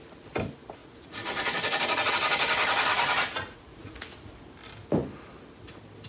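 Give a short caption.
A pool cue tip being chalked.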